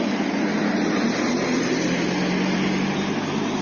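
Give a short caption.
Road traffic.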